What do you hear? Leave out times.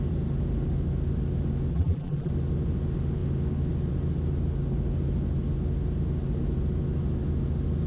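Helicopter in flight: its rotors and engine make a loud, steady drone with several constant low tones.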